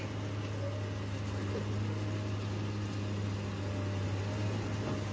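Excavator's diesel engine running steadily with an even low hum, working its bucket in the water.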